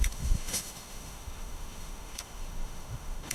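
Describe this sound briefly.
Baitcasting rod and reel being cast and retrieved: a few sharp clicks from the reel.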